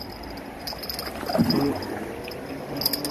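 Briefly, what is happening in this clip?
Fishing reel clicking and rattling while a hooked pike is being played, in short repeated bursts over a faint low drone.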